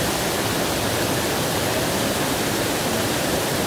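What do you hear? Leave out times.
Steady, even rush of splashing water from large outdoor fountains.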